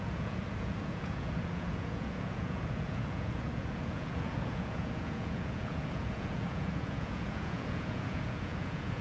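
Steady low rumble of a large cruise ship under way, with a faint steady machinery hum, mixed with wind buffeting the microphone.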